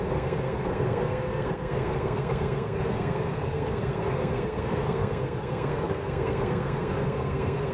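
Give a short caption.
Subaru WRX's turbocharged flat-four engine running steadily under throttle, heard from inside the cabin with tyre and wind noise at track speed.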